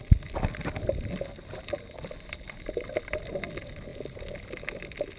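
Underwater sound of moving sea water, heard from just below the surface: a low, even wash dotted with irregular crackling clicks, with a couple of sharper knocks right at the start.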